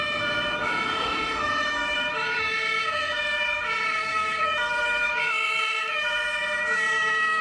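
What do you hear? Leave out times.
Two-tone sirens (Martinshorn) of German fire brigade vehicles, each switching back and forth between a high and a low note, with two horns sounding together out of step.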